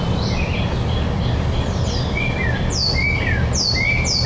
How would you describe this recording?
The birds in this area are particularly active from around 4:30 onward. I'm not normally up at this time, but I had a very late night so I decided to go out and record them. I don't think I ever realized just how loud the birds were in the early morning hours before I took this recording. The recording was made with a Tascam DR-100 Mkiii and a custom wind reduction system.